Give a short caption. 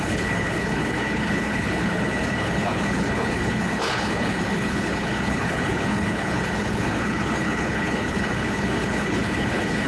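Fire engine's diesel engine and pump running steadily at high speed while it sprays a water stream, with a constant high-pitched whine over the engine noise.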